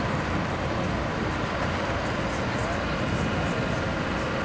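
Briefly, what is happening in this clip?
Steady outdoor rumble of engines and traffic, with indistinct voices murmuring in the background.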